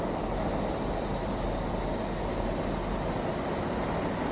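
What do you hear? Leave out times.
TransPennine Express Class 185 diesel multiple unit running in slowly.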